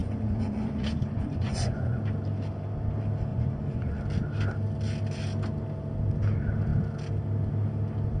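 A boat's engine running with a steady low hum. Short scraping hisses come every second or so over it.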